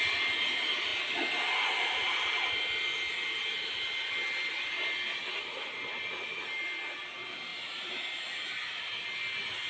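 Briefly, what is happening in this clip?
Handheld electric air blower running steadily with a high-pitched motor whine, blowing dust off a tractor engine.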